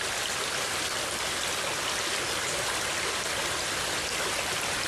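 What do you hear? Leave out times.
Small, shallow brook running over stones.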